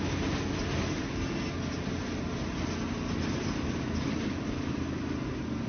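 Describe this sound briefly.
MSRTC bus's diesel engine running under way, heard from inside the bus near the driver's cab as a steady drone with road noise.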